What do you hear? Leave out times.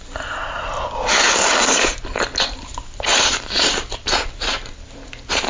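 A person biting into a crisp fried shredded-potato pancake (gamja-jeon) and chewing it.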